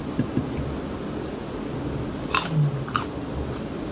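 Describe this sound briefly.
Close-miked chewing and biting of a seedless green grape and a blueberry, with many short, sharp wet mouth clicks scattered through.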